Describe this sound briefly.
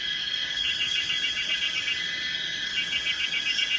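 Forest insect chorus: a steady high drone.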